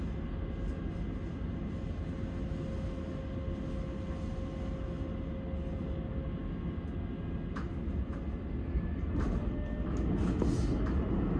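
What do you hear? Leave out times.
Stockholm metro train running on its tracks, heard from inside the carriage.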